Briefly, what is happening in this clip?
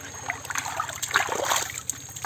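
A hand sloshing and splashing in a small hole of muddy water.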